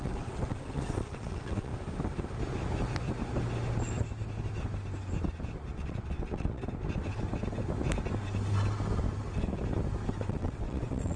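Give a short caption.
KTM X-Bow's turbocharged Audi 2.0 TFSI four-cylinder engine heard from the open cockpit while driving on track, its low drone rising in pitch under acceleration and dropping back with gear changes and lifts, over a steady rush of wind and road noise.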